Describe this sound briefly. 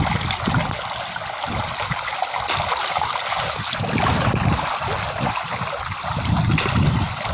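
Shallow water splashing and trickling as hands scoop mud and bail water out of a muddy, mud-banked ditch to get at the fish.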